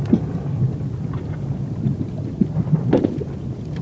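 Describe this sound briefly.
Freezing sea ice cracking and rumbling as it builds.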